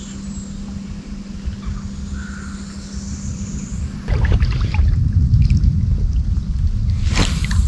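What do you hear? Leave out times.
River water sloshing and trickling around a wading angler's legs, with a steady low hum throughout.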